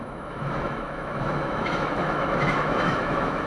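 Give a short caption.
Moscow Metro train passing close by in a tunnel.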